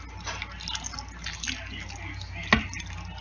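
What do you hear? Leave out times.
Hot beef broth being poured from a glass measuring cup into a frying pan of browned meat, splashing and dripping.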